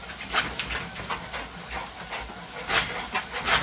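Presa Canario panting hard with its tongue out while trotting on a dog treadmill: quick, airy breaths, about two or three a second, over the low steady rumble of the treadmill.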